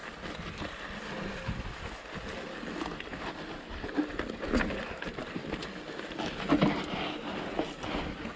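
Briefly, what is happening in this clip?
Mountain bike riding down a dirt trail: tyres rolling over dirt and pine needles, and the bike rattling and knocking over bumps and roots.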